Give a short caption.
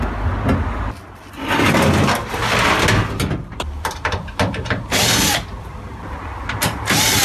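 Makita cordless drill-driver whining in short runs as it backs out screws from a washing machine's front panel, among repeated knocks and clatter of plastic panels and parts being handled.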